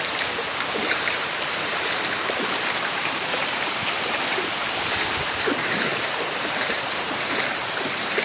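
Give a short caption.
Steady rushing of muddy floodwater running across a road, with small splashes throughout.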